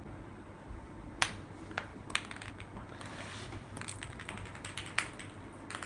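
A ping pong ball clicking on a hard stone floor as a cat bats it about: a scattered run of light, sharp taps, single at first, then several close together near the middle and again near the end.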